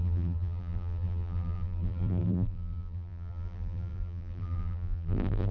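A series of about seven short beeps, roughly one every two-thirds of a second, over heavy wind noise on the microphone. Louder gusts of wind buffet the microphone about two seconds in and again near the end.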